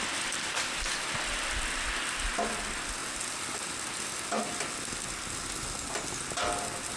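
Gas-fired ceramic infrared burners of a 1650 fire pro upper-heat steak grill hissing steadily at full power. A few sharp crackles cut through, the loudest about four and a half and six and a half seconds in.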